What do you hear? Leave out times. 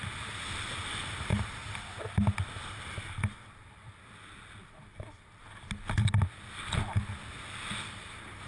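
Skis sliding and turning through deep off-piste snow: a steady hiss that rises and falls with the turns, broken by scattered dull thumps and knocks.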